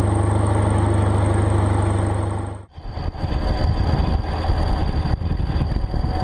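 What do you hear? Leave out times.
Kirovets K-700A tractor's diesel engine running steadily under load while pulling a disc harrow through a field.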